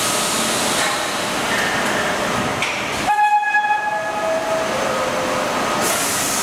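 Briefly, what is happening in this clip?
Vintage subway cars pulling slowly into an underground station, with a steady rumble of wheels and running gear.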